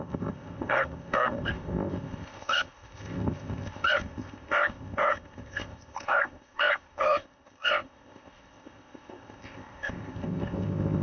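Beagle barking in the brush: about a dozen short, sharp barks, in ones and close pairs, that stop about seven and a half seconds in.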